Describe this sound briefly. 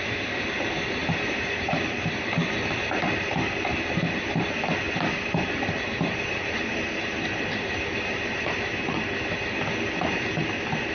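Flat mixing stick stirring thick wall putty in a metal paint tin, giving irregular clicks and knocks as it scrapes and taps against the tin's sides.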